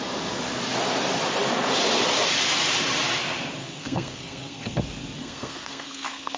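Pre-soak spray from a Laserwash touchless car wash hitting the car, heard from inside the cabin: a hiss that swells to a peak about one and a half to two and a half seconds in and then fades, followed by a couple of knocks and a few small clicks.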